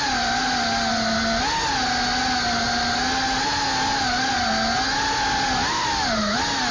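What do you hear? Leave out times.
Brushless motors and propellers of a GEPRC Cinelog35 Performance FPV drone, heard through its onboard camera: a loud, steady buzzing whine whose pitch dips and recovers several times as the throttle changes.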